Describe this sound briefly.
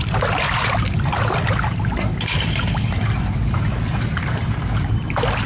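Wire scoop basket worked through shallow muddy water among freshwater clams, with irregular splashes and squelches, over a steady low rumble and a constant high-pitched whine.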